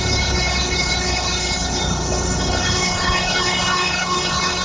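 Moore No. 2 jig grinder's high-speed spindle running with its grinding wheel cutting inside a bore: a steady whine of several high tones over a grinding hiss, as the hole begins to clean up. A low rumble underneath stops about three seconds in.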